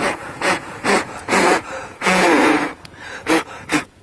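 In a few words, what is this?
blowing breath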